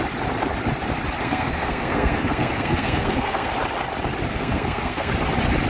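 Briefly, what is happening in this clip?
Surf breaking and washing up a sandy beach in a steady wash, with wind buffeting the microphone.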